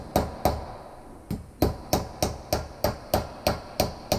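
Small hammer tapping a new rod wiper into the gland of a Case 590 Super L bucket tilt cylinder, gentle sharp taps about four a second, working around the wiper's edge to seat it. There is a short pause about a second in, then the tapping resumes.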